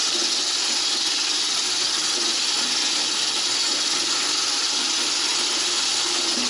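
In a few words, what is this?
running water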